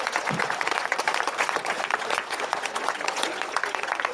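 Audience applauding at the end of a brass band performance, with single sharp claps standing out from the crowd's clapping.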